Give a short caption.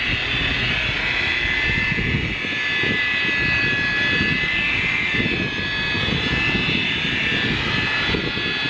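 Electric rotary polisher running with a steady high whine as its wool pad compounds oxidized gel coat on a boat hull.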